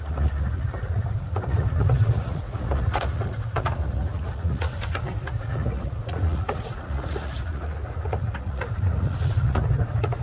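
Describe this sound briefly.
Wind rumbling on the microphone over the wash of a choppy sea around a small open fishing boat, with a few sharp clicks and knocks.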